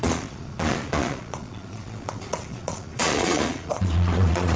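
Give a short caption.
Bakery kitchen work.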